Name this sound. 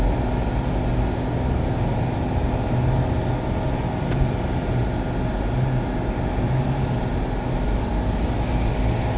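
truck engine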